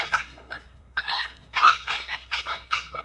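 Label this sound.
dhole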